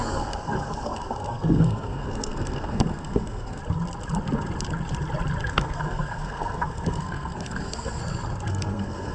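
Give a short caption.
Scuba breathing heard underwater through a camera housing.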